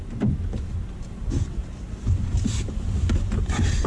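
Knocks, thumps and rustling inside a car cabin as a person climbs into the driver's seat, the loudest knocks coming near the end, over a steady low rumble.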